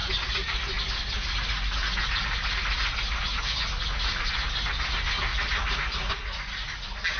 Awaji, Yasu-shi, Shiga-ken, Japan - Egret rookery
Great egrets, cattle egrets, and other birds in the woods beside Hyozu Shrine in Yasu City, Japan. Recorded with a Sony PCM-M10 recorder and FEL Communications Clippy Stereo EM172 Microphone tied to a tree.